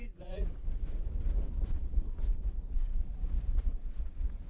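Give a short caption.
Strong wind buffeting the camera microphone, a constant low rumble that surges with the gusts.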